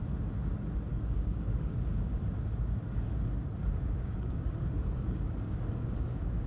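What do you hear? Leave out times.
Car engine and road rumble heard from inside the cabin of a Mercedes while driving.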